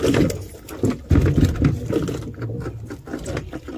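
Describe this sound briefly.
Fishing handline being hauled in hand over hand in a small boat: irregular knocks and rubbing as the line and hands work against the hull, over a low rumble that comes and goes.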